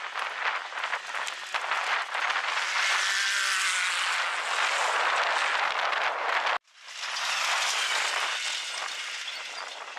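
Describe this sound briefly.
Off-road race vehicle's engine running hard as it passes close by, its pitch rising and falling under a heavy rushing noise.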